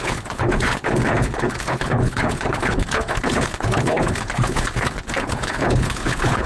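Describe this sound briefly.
Heavy hail pelting a car's roof and windshield, heard from inside the car as a dense, unbroken clatter of hard knocks. The impacts are cracking the windshield glass.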